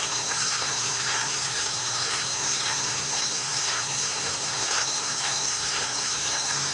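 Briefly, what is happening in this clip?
Plastic gears of a 3D-printed cutaway model manual gearbox turning: a steady, continuous clatter of meshing teeth with a low hum under it.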